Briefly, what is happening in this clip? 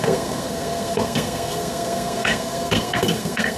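Irregular metal clinks and knocks, about a dozen, as an M14/M1A barreled action is set down into a Blackfeather chassis stock and its receiver legs are worked toward the slots in the stock.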